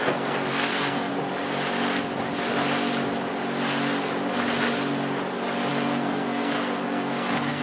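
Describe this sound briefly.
A small motorboat's engine running steadily, with water rushing and splashing along the hull in repeated surges.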